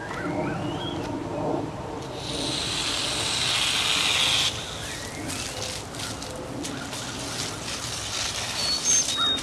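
A garden hose spraying water onto a horse: a steady hiss starts about one and a half seconds in and cuts off sharply near the middle, followed by weaker, uneven spattering. Birds chirp in the background.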